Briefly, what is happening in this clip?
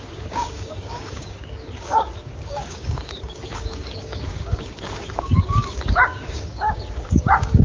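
A dog whining in short, high calls: a few scattered ones.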